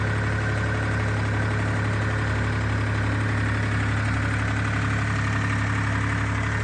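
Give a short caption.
The engine and machinery of a reed-cutting weed harvester boat running steadily at constant speed while it cuts reeds: a loud, even drone with a low hum and steady higher tones.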